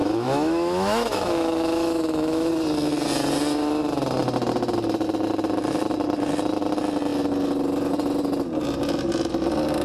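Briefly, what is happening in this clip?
Sport quad (ATV) engine running under load across sand, its pitch rising and falling again and again as the throttle is opened and closed.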